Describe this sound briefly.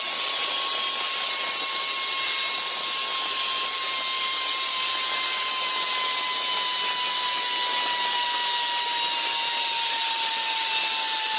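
Zipline trolley's pulley wheels running along the steel cable.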